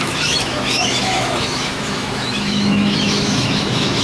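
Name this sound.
water splashing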